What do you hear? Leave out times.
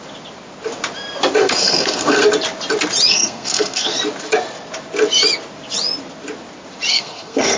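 Agate opal canary hen giving short, upward-sweeping chirp calls at irregular intervals, with bursts of rustling and wing flutter as she moves about the cage.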